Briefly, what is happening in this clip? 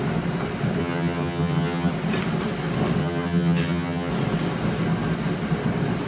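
Hand-hammer blows on red-hot steel clamped in a post vise.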